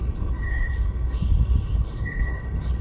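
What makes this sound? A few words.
dog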